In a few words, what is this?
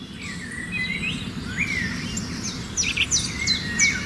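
bird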